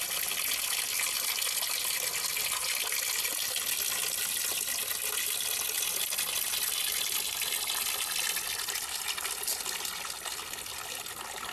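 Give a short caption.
Water running from a spout into a stone basin.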